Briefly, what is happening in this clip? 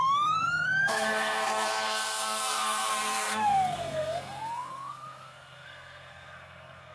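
Fire engine siren on a slow wail.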